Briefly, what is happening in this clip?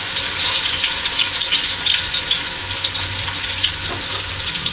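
Sliced onions sizzling and crackling in hot ghee and oil in a large metal pot, loudest as they go in and slowly settling down.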